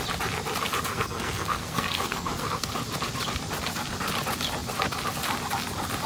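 German shepherd panting steadily.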